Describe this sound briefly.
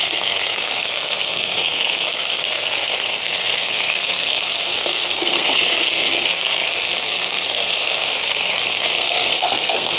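Marinated chicken pieces sizzling steadily in hot oil in a cast-iron skillet, grilling over low heat, with a few light clinks as tongs turn the pieces.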